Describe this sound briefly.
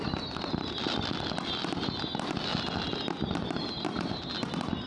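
Fireworks display: a rapid, continuous barrage of sharp bangs and crackles from shells and low set pieces, with high tones sliding slowly down in pitch running through it.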